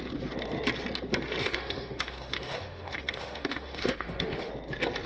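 Lay's potato chips crunching and crackling, a dense run of rapid small snaps with a few sharper cracks about a second in and again around four and five seconds in.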